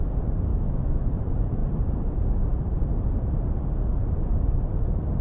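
Steady low rumble of wind buffeting an outdoor microphone.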